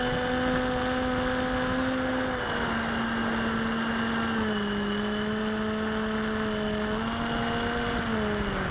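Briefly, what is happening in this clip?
Bixler model plane's electric motor and propeller whining as heard from the plane's own onboard camera, over a hiss of rushing air. The pitch shifts in steps with the throttle, a few times up and down, settling lower over the stretch.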